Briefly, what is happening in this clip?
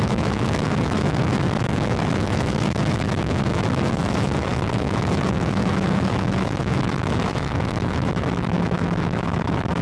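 Honda CB400 motorcycle engine running steadily at highway cruising speed, around 100 km/h, its drone holding an even pitch, with wind rushing over the bike-mounted microphone.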